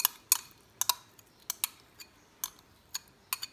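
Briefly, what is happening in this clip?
Metal spoon clinking and scraping against glass bowls while chili sauce is scooped out, a series of sharp, irregular clinks.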